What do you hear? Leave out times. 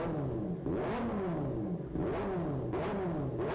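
Kawasaki ZX-10R inline-four engine, breathing through a freshly fitted BMC air filter and an SC-Project slip-on exhaust, revved in quick repeated throttle blips.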